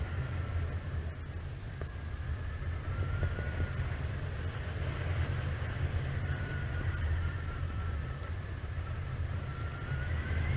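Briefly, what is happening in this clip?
Wind rushing over the microphone of a paraglider in flight: a steady low rumble, with a faint high whistle that wavers slowly up and down in pitch.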